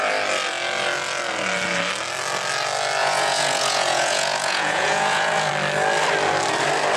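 Off-road race trucks' engines revving hard over a dirt track, the pitch rising and falling again and again as the drivers work the throttle.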